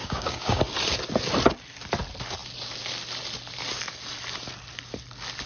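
Crinkling and rustling of a Priority Mail envelope and bubble wrap being handled and pulled apart, with scattered crackles. Busier and louder in the first two seconds, softer after.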